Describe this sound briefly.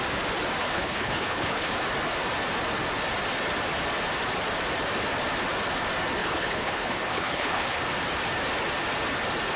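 Steady, loud wind rush over the microphone of a 360 camera mounted on a moving racing kart, an even hiss with a faint constant high whine through it; no engine note or change in speed stands out.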